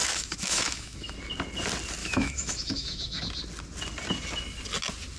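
A bird calling: one short call falling in pitch about two and a half seconds in, with a few faint higher chirps around it. Several light knocks come through as well, the loudest just before the call, over a steady low rumble.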